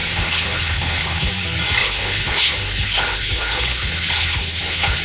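Metal spatula stirring and scraping potato and ridge gourd pieces coated in poppy-seed paste around a metal kadai, with frequent irregular scrapes and knocks against the pan. Under it, a steady sizzle of the pieces frying in hot oil as the poppy paste is cooked to drive off its raw smell.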